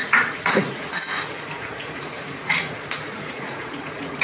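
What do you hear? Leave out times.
Metal clinks and knocks of a bowl and spatula against an aluminium kadhai as chopped raw potato is tipped into hot oil.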